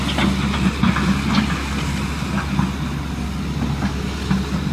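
A tracked excavator's diesel engine runs steadily at the demolition rubble pile, with scattered knocks and clanks of debris, the loudest just at the start.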